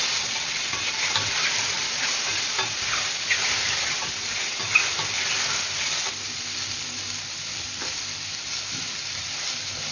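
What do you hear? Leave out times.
Mushrooms, capsicum and onion sizzling in oil in a stainless steel pan.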